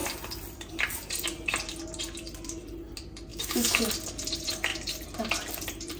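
Light clinks and scrapes of a metal ladle stirring dry vermicelli in a stainless steel pot, with the pasta rattling against the pan. A faint steady hum runs underneath.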